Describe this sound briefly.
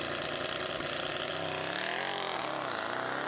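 An Audi RS6 Avant's twin-turbo V8 accelerates hard away, rising in pitch through two upshifts.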